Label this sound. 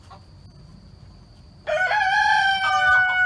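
rooster, circular saw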